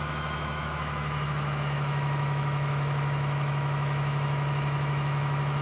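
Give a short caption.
Diesel engine of a Scania G 82 M turntable ladder truck running steadily while the ladder is worked and raised.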